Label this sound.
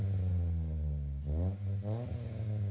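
car exhaust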